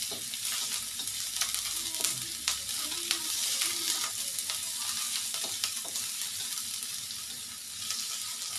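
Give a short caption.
Sliced onions sizzling in hot oil in a metal wok, stirred with a spatula that taps the pan now and then.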